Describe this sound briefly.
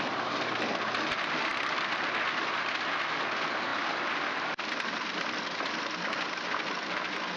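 Homemade gyro reaction drive machine running: electric motors, belts and a fast-spinning wheel make a steady, noisy whir as it rolls along on casters.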